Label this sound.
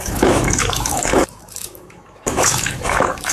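eating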